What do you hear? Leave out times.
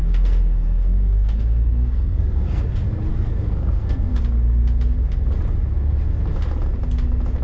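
Large diesel engine running steadily.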